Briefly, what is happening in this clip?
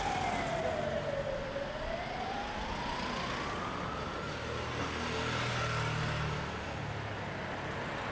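An emergency vehicle siren wailing.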